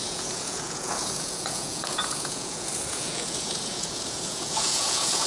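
Chopped onion, garlic, ginger and green chillies sizzling in hot oil in a pan, with a few light clicks about one and a half seconds in. From about four and a half seconds in it gets louder as a spatula stirs them through the oil.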